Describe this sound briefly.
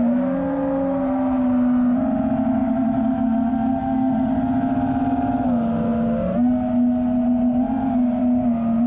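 FPV quadcopter's brushless motors and propellers whining in flight, the pitch dipping and rising with the throttle.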